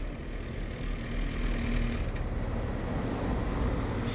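Steady low rumble of a motorcycle riding in slow city traffic, engine and road noise together, with a short burst of hiss about four seconds in.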